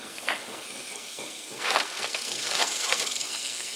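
A steel tape measure being handled, with a short scrape about two seconds in and a fine fast rattle about a second later, over a steady hiss.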